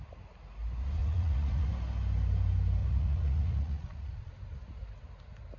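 2008 Ford F-350 truck pulling away and accelerating: a low engine rumble that swells about half a second in, holds for about three seconds, then eases as the truck drives off.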